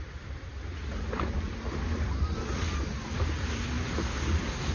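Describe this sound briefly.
4x4 wading up a shallow, rocky river: water rushing and splashing against the body over a deep rumble.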